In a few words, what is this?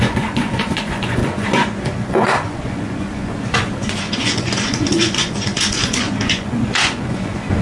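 camera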